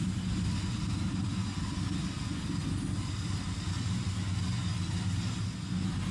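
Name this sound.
car engine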